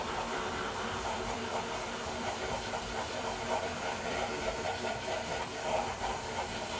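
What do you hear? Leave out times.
VH1000 vapor honing (wet blasting) gun spraying a slurry of water and glass bead onto an aluminium cylinder head: a loud, steady hiss with a low hum underneath. It is stripping carbon and old gasket material off the head.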